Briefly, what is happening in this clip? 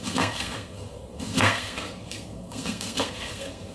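Kitchen knife slicing through a rolled bundle of collard green leaves on a wooden cutting board.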